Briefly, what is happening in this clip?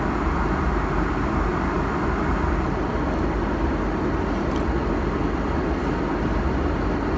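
Steady cabin noise of an airliner at cruise altitude: an even, low rush of engine and airflow that does not change.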